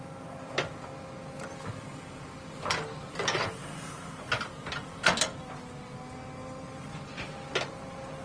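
A JCB 3DX backhoe loader's diesel engine running steadily as the rear bucket digs soil, with a scatter of sharp knocks and scrapes from the bucket and arm, the loudest about five seconds in.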